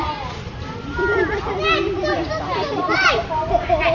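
Several people talking and calling out, children's voices among them, over a steady low rumble.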